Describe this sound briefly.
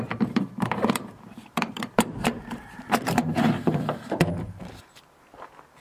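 Ratchet tie-down straps being cranked tight over a load of lumber on a pickup truck's roof rack. The sound is a long run of sharp clicks and knocks that comes in several bouts.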